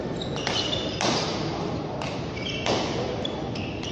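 Frontball rally: the ball cracks sharply off the front wall and floor roughly every second, with brief high squeaks of shoes on the court and a murmur of spectators behind. The cracks echo in the large hall.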